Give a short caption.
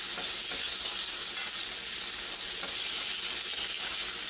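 Sliced onions sizzling steadily as they fry in vegetable oil in a skillet, with scattered short clicks and scrapes as a plastic slotted spatula stirs them.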